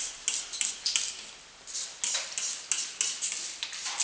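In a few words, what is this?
spray bottle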